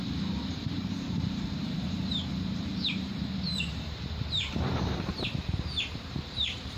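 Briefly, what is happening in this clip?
A small bird chirping.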